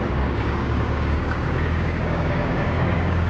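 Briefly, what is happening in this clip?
Busy street ambience: vehicles passing on the road.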